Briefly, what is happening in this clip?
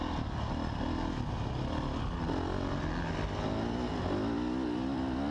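Motocross dirt bike engine heard from on the bike, revving up and dropping back over and over as the rider accelerates, shifts and rolls off around the track.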